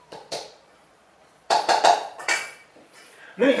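Kitchen utensils knocking and clinking against a mixing bowl: a couple of light taps, then a cluster of several louder sharp knocks about two seconds in, as a measuring cup and spoon are worked in a bowl of dry pancake ingredients.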